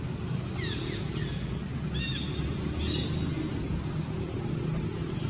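Steady low outdoor rumble with short, high chirping calls that sweep downward, heard about four times.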